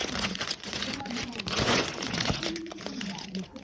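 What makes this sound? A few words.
plastic wrapper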